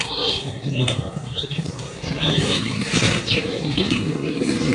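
Small birds chirping: a string of short, high chirps coming every half second or so, over a low steady background rumble.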